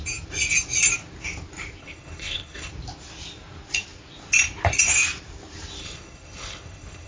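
Cutlery and dishes clinking in a kitchen: a quick run of light clinks about half a second in, then a louder pair of clinks near the middle.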